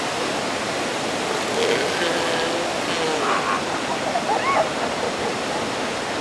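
Ocean surf washing steadily on the beach, with a few short, high animal calls about one and a half, three and a half and four and a half seconds in, the last one rising.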